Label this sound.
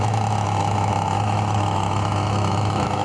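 boat engine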